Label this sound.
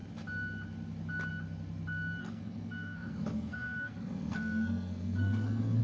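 reversing alarm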